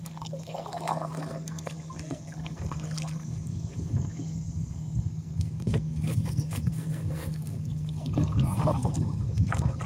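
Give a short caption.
Small waves lapping and knocking against the hull of a plastic sit-on kayak.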